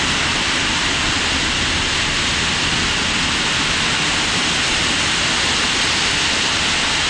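Grain bin aeration fan running, a loud steady rush of air with a low hum beneath it, heard from inside the empty steel bin.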